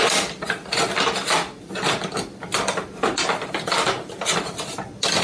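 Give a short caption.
Spatulas and other cooking utensils clattering and knocking together as they are rummaged through in a wooden kitchen drawer, in an irregular run of clicks and knocks.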